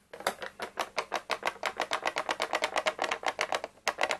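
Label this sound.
clicking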